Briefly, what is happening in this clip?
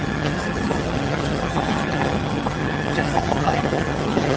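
Railway station ambience under a large train-shed roof.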